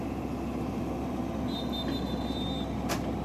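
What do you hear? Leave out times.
Low, steady engine noise from a tracked excavator hauling a mud-stuck off-road buggy, with the buggy's engine also running.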